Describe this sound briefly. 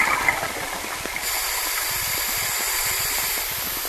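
Steady underwater hiss and water noise picked up through a camera's underwater housing.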